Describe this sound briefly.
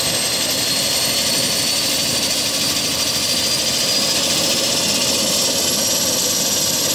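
Pratt & Whitney PT6A turboprop of an Air Tractor AT-502XP starting on ground power.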